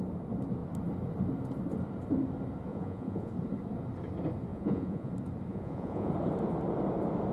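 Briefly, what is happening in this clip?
Running noise of a JR West 271 series Haruka limited express heard from inside the passenger cabin: a steady low rumble of the train on the rails.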